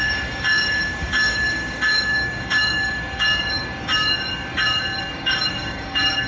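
Amtrak ACS-64 electric locomotive's bell ringing in steady, evenly spaced dings, about three every two seconds, as the train starts to pull out of the station. Near the end a low electric motor whine begins to rise as the train gets under way.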